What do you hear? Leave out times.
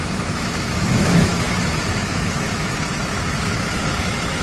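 Steady low hum of a truck engine running at low speed as a heavy-duty Ram tow truck manoeuvres close by, heard from inside a car.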